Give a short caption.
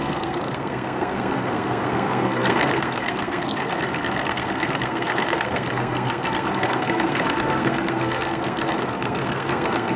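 Stepper motors of a DIY tabletop CNC pen plotter driving the pen carriage as it draws, a steady buzzing with rapid ticking.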